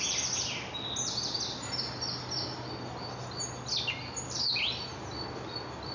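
Small birds singing: overlapping high trills and chirps, with a few quick falling notes between about three and a half and four and a half seconds in, over a faint steady low hum.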